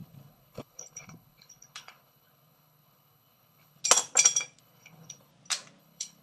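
Metal tool knocking against the metal pipe of a hand water pump: about six sharp metallic clinks with a short ring, the two loudest close together a little past the middle, the rest fainter taps.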